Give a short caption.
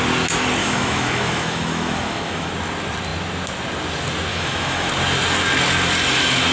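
A steady low mechanical hum.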